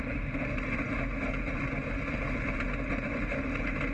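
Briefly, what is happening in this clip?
Dirt-track stock car engine running under power, heard loud and steady through a camera mounted on the car.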